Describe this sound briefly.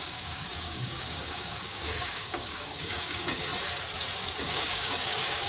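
Chopped onions and ginger-garlic paste sizzling in hot oil in a kadai while a metal spatula stirs them, scraping and clicking against the pan now and then.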